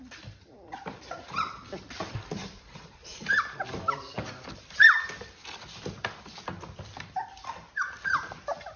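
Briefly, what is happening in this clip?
A litter of three-week-old Labrador retriever puppies whimpering and yipping in short, high squeaks that fall in pitch.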